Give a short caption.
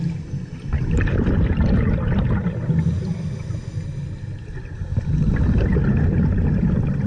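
Scuba diver breathing underwater through an open-circuit regulator.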